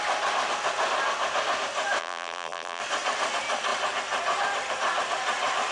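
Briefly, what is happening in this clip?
Narrow-gauge steam tank locomotive Superior working toward and past, its exhaust chuffing in quick, even beats.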